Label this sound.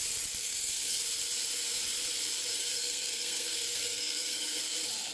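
coffee grinder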